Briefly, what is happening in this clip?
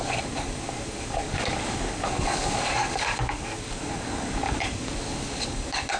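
Safariland ALS polymer holster and its retention parts being handled and fitted together by hand: scattered small clicks and taps of hard plastic, coming in irregular clusters.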